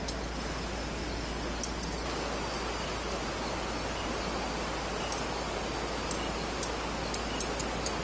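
Steady rushing of a river flowing nearby, with a few faint sharp ticks scattered through it, more of them near the end.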